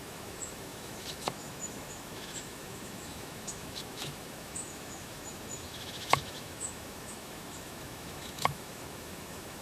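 Knife blade knocking sharply on a wooden log-round cutting board now and then as food is sliced, the loudest knock about two-thirds of the way in. Faint short high bird chirps come and go throughout.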